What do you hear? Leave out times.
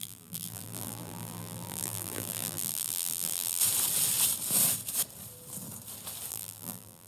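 Rustling and crunching noise.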